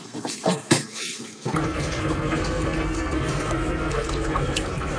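A few sharp knocks and clacks as a cat pushes through a plastic pet door flap. About one and a half seconds in, these give way to water running from a tap into a bathroom sink, a steady rush.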